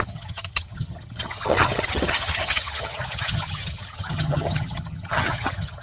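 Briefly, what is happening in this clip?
Shallow pond water splashing and sloshing as people wade through it and dip their hands in, in irregular bursts.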